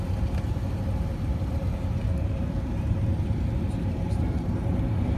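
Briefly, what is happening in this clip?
Steady cabin noise inside an Airbus A380-800 descending on approach.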